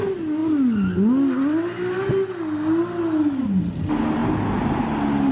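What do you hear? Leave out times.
Supercar engines accelerating hard, the engine note climbing and dropping back at each upshift.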